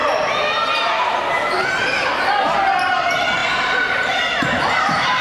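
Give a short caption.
A basketball being dribbled on a hardwood gym floor during play, the bounces echoing in a large hall over a steady mix of players' and spectators' voices.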